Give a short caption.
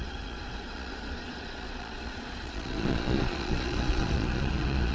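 Honda Monkey's small single-cylinder four-stroke engine running on the move, with wind rushing over the microphone.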